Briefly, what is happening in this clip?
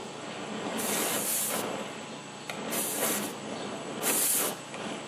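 Oxy-acetylene cutting torch flame hissing steadily against a steel bearing race, with four short, sharper hisses as the cutting oxygen is blipped to burn the race away a little at a time.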